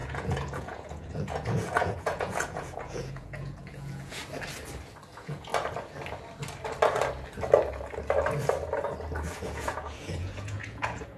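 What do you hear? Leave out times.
Rottweiler eating raw meat from a stainless steel bowl: wet chewing and slurping with irregular clicks and knocks of teeth and food against the metal bowl.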